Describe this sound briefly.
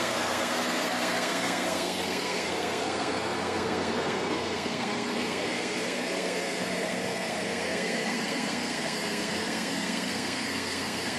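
Hud-Son Oscar 52 portable bandsaw mill running loud and steady, its engine droning while the band blade saws through an oak log.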